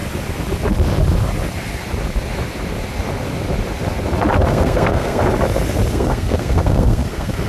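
Storm waves surging and breaking over a rocky shore, under heavy wind buffeting the microphone. A louder rush of surf comes about four and a half seconds in.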